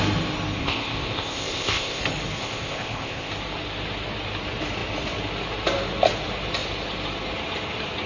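Granule weighing filling machine and its conveyor running with a steady mechanical hum and hiss, broken by a few light clicks and knocks, the loudest two about six seconds in.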